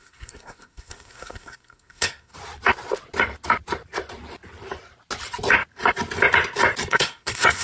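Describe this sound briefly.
Chef's knife slicing and chopping an onion on a plastic cutting board: a long run of quick, crisp crunching cuts.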